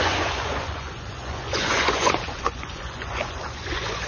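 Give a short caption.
Steady wash of waves and wind noise on the microphone, with a few light clicks and knocks.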